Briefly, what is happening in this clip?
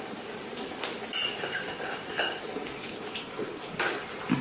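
A handful of sharp clicks of an eating utensil against a dish.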